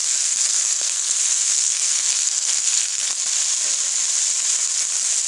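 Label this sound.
frying food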